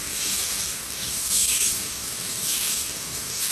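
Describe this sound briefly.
Handheld garment steamer hissing as its steam head is worked over tent fabric.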